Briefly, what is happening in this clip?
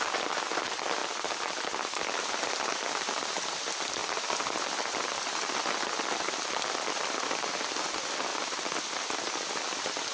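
Steady rain falling in a forest, a continuous hiss with many single drops ticking through it.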